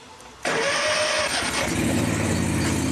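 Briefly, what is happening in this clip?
Wright stander mower engine started.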